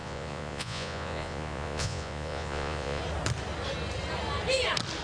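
Volleyball rally: four sharp hand-on-ball hits one to two seconds apart, over a steady crowd murmur.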